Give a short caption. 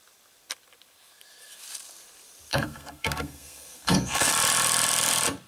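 Cordless drill driving a screw through a cast iron bell's mounting bracket into a wooden board: two short bursts.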